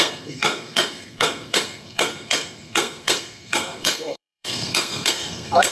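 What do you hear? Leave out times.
Hand hammer forging a red-hot steel sword blade on a steel-post anvil.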